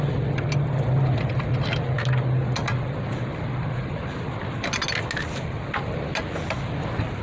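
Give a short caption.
Scattered metallic clicks and clinks of a lug wrench and lug nuts as the nuts are worked off a car wheel.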